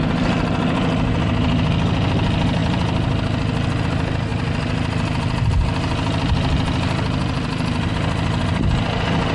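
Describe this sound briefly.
Small Honda four-stroke outboard motor running steadily at slow trolling speed, with a few short low thumps over the hum.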